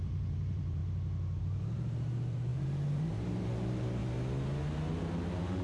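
Airboat engine and propeller running steadily, then speeding up about one and a half seconds in, the pitch rising over the next few seconds as the boat gathers speed.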